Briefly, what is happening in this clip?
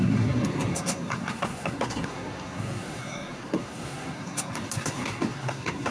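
Hammer driving nails through layered strips of tyre rubber: sharp taps in short groups.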